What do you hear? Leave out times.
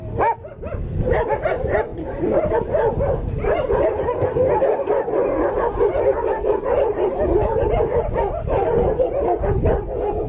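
Several shelter dogs barking and yelping together.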